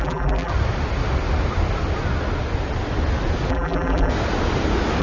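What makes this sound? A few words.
ocean waves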